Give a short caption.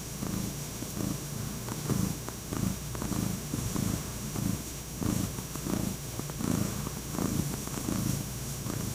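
Calico cat purring quietly while being stroked.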